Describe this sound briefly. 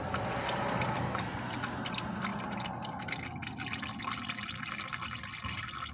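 Used engine oil draining out of the oil pan of a Chevy Cobalt's 2.2 L Ecotec engine: a steady trickle with fine dripping ticks.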